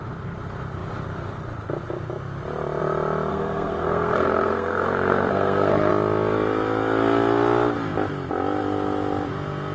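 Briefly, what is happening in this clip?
Sport motorcycle engine heard from the rider's seat, climbing in pitch under throttle and dropping back sharply several times as the rider shifts or eases off.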